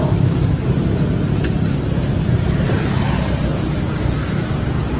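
Steady low outdoor rumble of background noise, with a faint click about one and a half seconds in.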